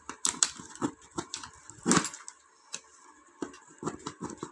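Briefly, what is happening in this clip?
Stiff plastic weaving tape crackling and rustling in short, irregular crackles as its strands are bent and tucked into the woven edge of a tray.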